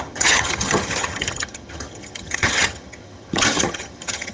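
A cardboard TV box and its packing being handled: short bursts of cardboard scraping and rustling, with one sharp knock about three and a half seconds in.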